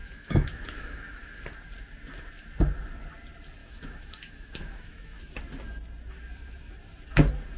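Hands breaking a block of packet jelly into cubes: light clicks and three dull knocks, the loudest near the end, over a faint steady high hum.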